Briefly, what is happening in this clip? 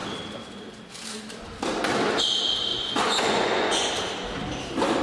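Squash rally: the ball repeatedly struck by rackets and slapping off the walls, heard as sharp knocks in a reverberant court.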